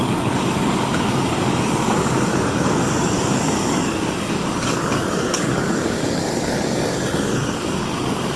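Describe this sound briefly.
Bunsen burner flames running with a steady rushing noise.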